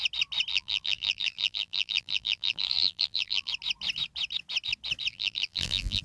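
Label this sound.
bird nestlings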